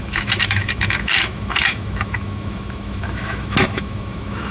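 Hoverboard's plastic shell scraping and clicking as it is fitted back over the battery and circuit board, a run of short rattly clicks in the first two seconds, then one sharp knock nearer the end.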